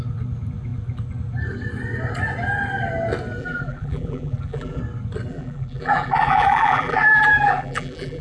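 A rooster crowing twice: a fainter crow about two seconds in, then a louder one about six seconds in, lasting nearly two seconds. A steady low hum runs underneath.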